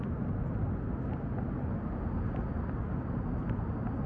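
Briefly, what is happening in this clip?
Outdoor city ambience: a steady low rumble of distant road traffic, with faint scattered clicks.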